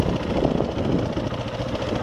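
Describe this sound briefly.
KTM 525 single-cylinder four-stroke dirt bike engine running under a varying throttle as the bike rides over a rough, rocky trail, its engine speed rising and falling.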